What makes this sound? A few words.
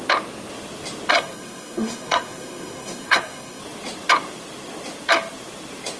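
clock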